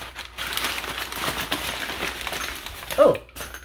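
Crumpled white packing paper crinkling and rustling in the hands as a wrapped object is unwrapped, a dense irregular crackle that stops about three seconds in.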